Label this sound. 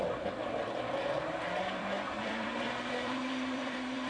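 blender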